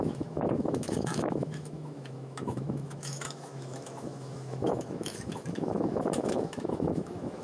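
Hollow plastic tubes and snap-on connectors of a toy archery target stand clacking, clicking and knocking as they are pushed together, handled and set down on concrete, in irregular bursts. A low steady hum sits underneath until about four and a half seconds in.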